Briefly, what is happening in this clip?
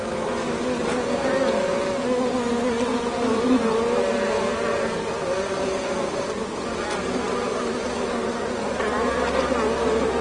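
Honeybee colony humming inside the hive: the wingbeats of many workers blend into a steady drone of overlapping tones that waver slightly in pitch.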